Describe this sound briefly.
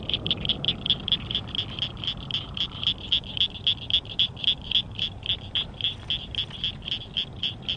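Frog calling at the pond's edge.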